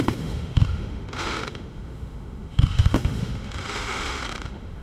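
Aerial fireworks shells bursting with sharp bangs, several in quick succession about three seconds in, and two spells of crackling sizzle from the bursting stars, around a second and a half and around four seconds in.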